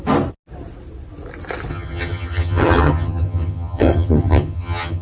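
A hand mixing water into coarse maize flour in a metal basin: irregular rustling and scraping of the flour, with a dull thump about halfway through and a sharper knock a second later.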